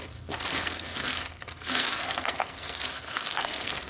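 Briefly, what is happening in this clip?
Damp soil and debris being worked across a wire mesh sifting screen.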